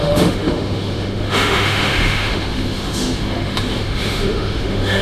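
Indistinct background voices over a steady low hum, with one short click a little under half a second in.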